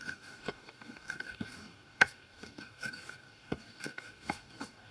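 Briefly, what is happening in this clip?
Knife cutting limes in half on a thick wooden chopping block: a long run of sharp, irregular knocks as the blade hits the wood.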